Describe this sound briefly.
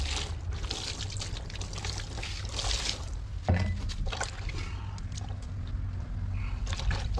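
Water pouring and splashing.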